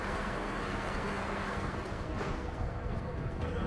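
A mobile crane truck's engine running with a steady low hum over a wash of open-air noise; the hum breaks off about halfway through.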